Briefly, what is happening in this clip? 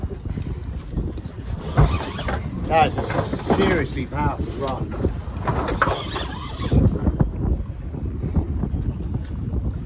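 Wind and sea noise around a small open boat drifting at sea, a low rumble over the microphone, with indistinct voices now and then.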